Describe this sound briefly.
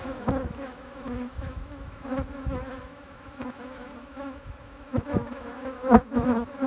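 Honeybee colony buzzing steadily over an open hive.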